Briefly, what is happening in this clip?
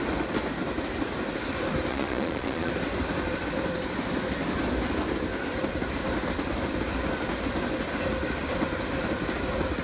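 Long freight train passing close by at speed: a steady, loud rumble of wheels on the rails with the clickety-clack of freight cars rolling over the track.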